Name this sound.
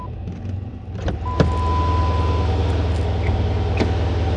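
car engine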